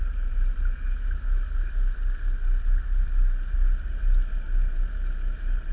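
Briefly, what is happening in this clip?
Sailboat moving through water: water rushing and splashing past the hull with wind rumble on the microphone and a steady high hum.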